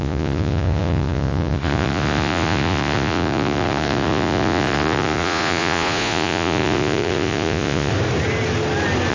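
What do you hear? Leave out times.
A field of IMCA Modified dirt-track race cars running at speed around the oval, their V8 engines making a loud, continuous blend. Individual engine notes rise and fall as cars accelerate off the turns and pass near the fence.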